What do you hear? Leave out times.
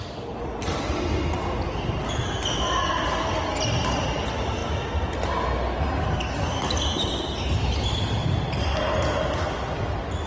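Badminton rackets striking shuttlecocks, over and over, with quick footwork thudding on a wooden court in a large gym hall, and voices in the background.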